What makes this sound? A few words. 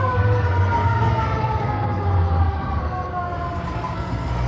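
siren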